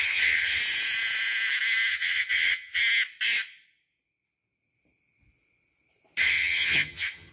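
A cicada held on a hand buzzing loudly: a long buzz that breaks into short stutters and stops about three and a half seconds in, then a second burst of about a second and a half near the end. This is the distress buzz a cicada gives when it is handled.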